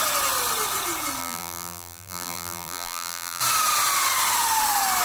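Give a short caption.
Electric mini bike motor and chain drive whining under throttle, well short of full throttle. The pitch winds slowly down from a high whine.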